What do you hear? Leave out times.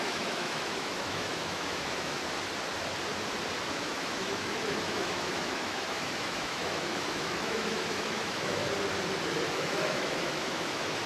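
Steady rushing of water from the cave's underground river, an even hiss that does not change.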